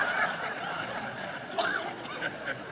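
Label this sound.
crowd laughter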